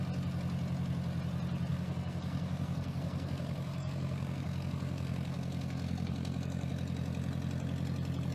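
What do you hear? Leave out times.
Ford 600 tractor's four-cylinder gas engine running steadily at a low, even speed.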